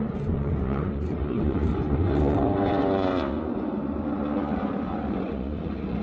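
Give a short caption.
Formation of radial-engine T-6 Texan trainers flying overhead: a steady propeller-engine drone.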